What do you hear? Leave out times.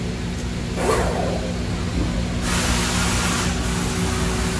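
CNC press brake running with a steady hum while bending small sheet-metal brackets.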